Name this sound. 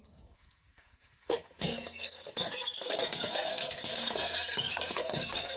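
breaking plates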